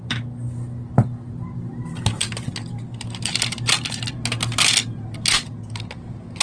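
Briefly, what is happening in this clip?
Irregular clicks and knocks of hands handling a homemade transistor amplifier board, its alligator-clip leads and the buttons and case of a portable radio-cassette player. A low steady hum runs underneath.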